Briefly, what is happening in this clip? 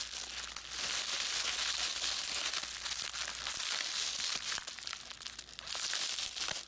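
Clear plastic wrap crinkling as hands handle a plastic-wrapped bundle of stainless steel kitchen utensils and work rubber bands off it, with a few sharp clicks among the rustling.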